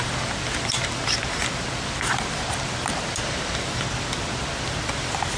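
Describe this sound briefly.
Small plastic clicks and taps from handling a partly disassembled compact camera body.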